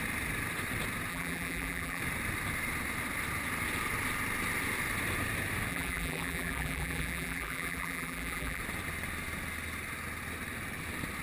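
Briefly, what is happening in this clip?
Yamaha Ténéré single-cylinder motorcycle engine running on the move, heard from the bike's own handlebar mount with wind noise over the microphone.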